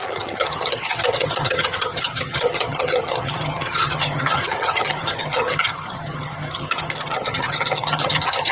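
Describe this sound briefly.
Ratchet wrench clicking in quick runs, with short pauses between them, as nuts on the sawmill track's leveling feet are tightened. A faint low steady hum lies underneath.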